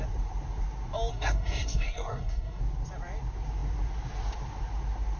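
Car cabin noise while driving: a steady low rumble of engine and road.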